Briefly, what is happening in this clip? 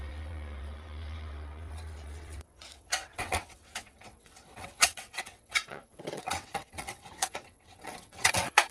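Irregular metallic clinks, clanks and light scrapes as pressed-steel toy dump truck parts and hand tools are handled and knocked together during disassembly.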